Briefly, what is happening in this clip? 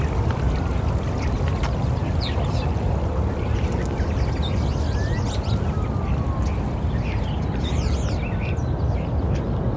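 Nature soundscape: a steady rush of flowing water with many short bird chirps and calls scattered over it.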